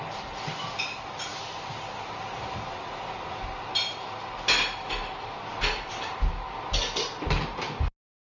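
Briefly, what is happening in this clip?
Metal baking trays knocking and clinking against oven wire racks as they are slid into an oven.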